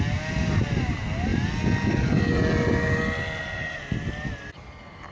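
Small homemade brushless electric motor, rebuilt from a CD-ROM drive motor, spinning a 6x3 propeller on a model airplane. It makes a whine that dips and rises in pitch over a low rumble, and cuts off abruptly about four and a half seconds in.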